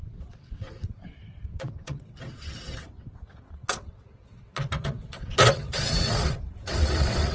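Makita cordless impact driver hammering in short runs, backing out a tail light mounting bolt. There is a brief burst and a click partway through, then two longer runs of about a second each near the end.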